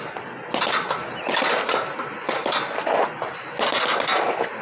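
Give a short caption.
Metal frame of a hanging punching bag knocking and rattling at a bolted joint as the bag is hit and shakes the whole stand.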